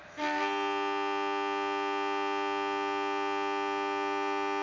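Diesel locomotive's air horn sounding one long, steady blast of several tones at once, starting about half a second in.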